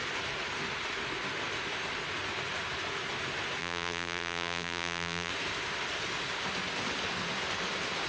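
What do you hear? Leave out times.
HO-scale model train running on Roco Geoline track.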